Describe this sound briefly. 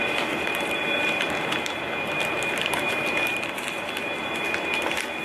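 Plastic ziplock bag and paper envelope rustling and crinkling in the hands, with many short irregular crackles, as the bagged swab sample is pushed into the envelope. A steady high-pitched whine sits underneath throughout.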